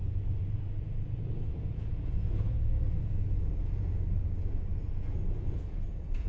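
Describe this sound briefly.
City bus running along the road: a steady low engine and road rumble.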